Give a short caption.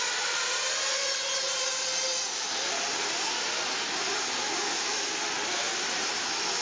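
Radio-controlled off-road buggies racing: a steady high whine and hiss of their motors and tyres on the dirt track.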